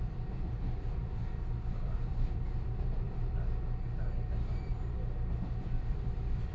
From Kaohsiung Station to Zuoying Station, This route will change in the future as the Mass Transit Railway
Kaohsiung City, Taiwan